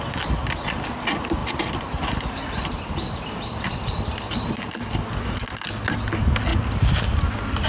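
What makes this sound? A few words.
honey bees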